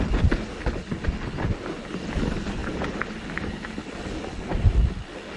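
Mountain bike rolling down a rough, rocky dirt trail: tyres crunching over stones and the bike rattling, with frequent irregular knocks from hits on the ground.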